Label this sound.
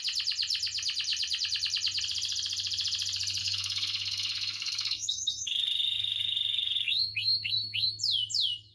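canary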